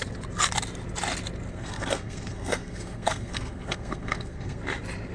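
Crunchy shrimp crackers being eaten and handled from a crinkly snack bag: irregular short crunches and crackles.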